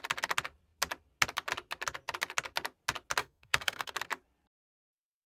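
Computer keyboard typing: rapid key clicks in several short runs, stopping a little before four and a half seconds in.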